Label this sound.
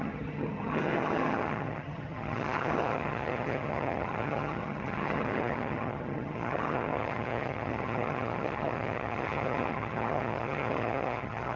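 lake waves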